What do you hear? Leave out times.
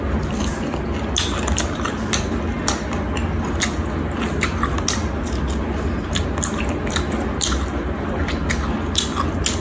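A person chewing food close to the microphone: irregular wet mouth clicks and crunches, a few sharper ones among them, over a steady low hum.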